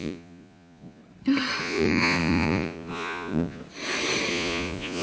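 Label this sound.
breathing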